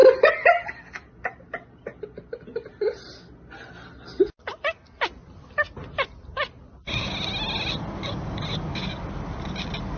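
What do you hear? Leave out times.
Domestic cats yowling and meowing.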